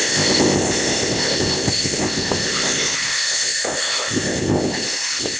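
Durg–Nautanwa Express passenger coach running at speed, heard from beside the open coach: a steady rush of wheel-on-rail rumble and wind noise.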